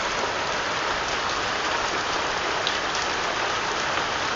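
Steady rain falling on foliage and wet ground, an even hiss.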